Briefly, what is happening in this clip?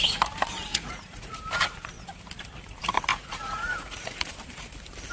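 Animal calls: short, high, arching calls repeated a handful of times, with scattered faint clicks and knocks between them.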